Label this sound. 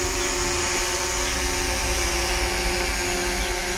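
machine hum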